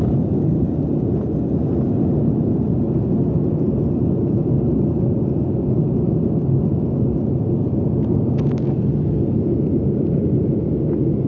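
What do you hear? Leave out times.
Jet airliner's engines heard from inside the passenger cabin during the climb just after takeoff: a steady, loud low rumble.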